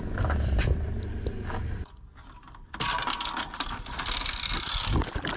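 Low rumble on a boat's deck for about two seconds, then a sudden cut to the audio of an underwater camera: water rushing past with bubbles and scattered clicks.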